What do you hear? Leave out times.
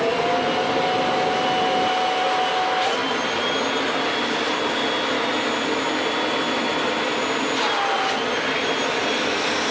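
Kirby vacuum cleaner motor with its direct-drive fan switched on, running loud and steady with a whine while its hose is capped by a suction gauge.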